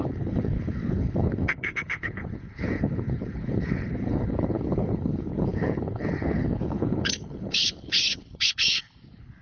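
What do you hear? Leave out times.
Caged francolin (titar) calling over and over in short high notes.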